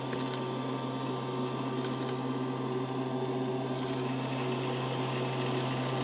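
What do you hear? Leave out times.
Battery-powered toy Henry vacuum cleaner's small motor running with a steady hum as its floor tool sucks polystyrene beads off carpet.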